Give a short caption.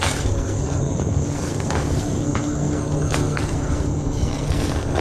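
Steady high-pitched chorus of insects, crickets among them, with scattered clicks and rustles from garden plants being handled and footsteps among them.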